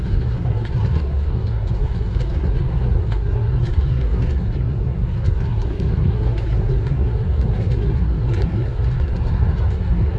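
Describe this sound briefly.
Wind buffeting a bicycle-mounted camera's microphone while riding: a loud, steady low rumble.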